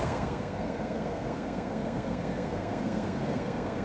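Steady city street traffic rumble on a tram line, with a faint steady whine above it; a louder passage eases off about half a second in.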